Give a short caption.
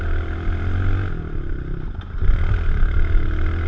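Kawasaki KLX110 pit bike's small single-cylinder four-stroke engine being ridden hard, its pitch rising and falling again and again as the throttle is opened and rolled off through the turns.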